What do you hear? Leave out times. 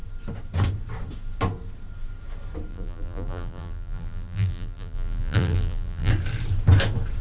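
Kitchen knife filleting a whole isaki (threeline grunt) on a cutting board.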